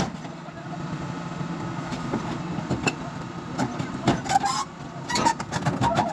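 Caterpillar 325 tracked excavator's diesel engine running steadily as the machine crawls down off a trailer, with its steel tracks clanking and knocking several times.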